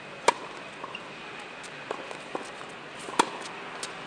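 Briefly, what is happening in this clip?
Tennis rally on a hard court, opening with a serve: sharp pops of racket strings striking the ball.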